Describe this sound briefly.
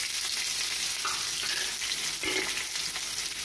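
Sliced onions sizzling steadily as they fry in hot oil, with a wooden spatula stirring them and knocking lightly against the pan a few times.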